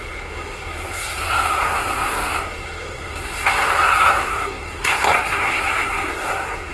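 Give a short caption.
Oneway wood lathe running with a steady hum while a spindle gouge cuts green wood in several short passes, each pass a scraping, shaving sound as a bead is shaped.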